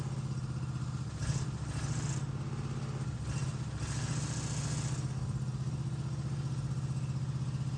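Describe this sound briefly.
Small engine of a yellow shed-moving machine running steadily as it works against the shed, a constant low hum.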